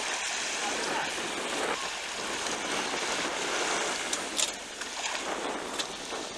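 Wind buffeting the camcorder's microphone in uneven gusts over the wash of a choppy sea.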